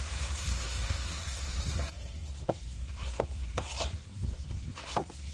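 Red crabs frying in a black iron wok, stirred with a metal spatula that scrapes and clicks against the pan in short strokes, over a hissing sizzle. The hiss is loudest for about the first two seconds; wind rumbles on the microphone throughout.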